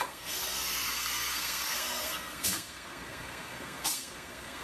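Fadal VMC 4020 CNC vertical mill changing a tool: a sharp clunk, a hiss of compressed air lasting about two seconds, then two more clunks, over the steady hum of the running machine.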